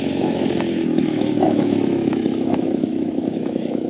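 DLE 55cc single-cylinder two-stroke gasoline engine of a giant-scale RC aerobatic plane running steadily at low throttle as the plane lands and rolls out on grass.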